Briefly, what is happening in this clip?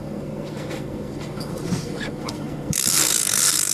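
Boat engine idling with a low, steady hum.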